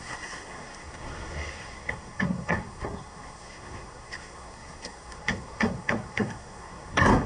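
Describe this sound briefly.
Knocks of hive panels being knocked into the slots of a flat-pack beehive: scattered light taps.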